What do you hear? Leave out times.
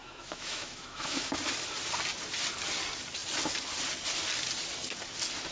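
Evergreen boughs rustling and swishing as they are laid by hand onto snow for a bough bed, with many short crackles and crunches of needles, twigs and snow throughout.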